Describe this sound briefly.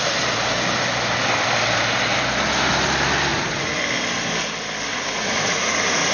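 Four-wheel-drive engines working at low speed over a rough, muddy track: first a Land Rover Defender crawling, fairly quiet, with a few clicks and knocks.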